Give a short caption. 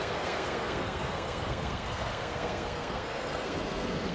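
Ocean surf breaking on rocks, a steady rushing noise mixed with wind on the microphone.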